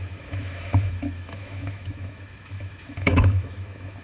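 Street noise and a steady low rumble picked up by a bicycle's seat-post-mounted GoPro, with a sharp knock about a second in and a louder clatter a little after three seconds.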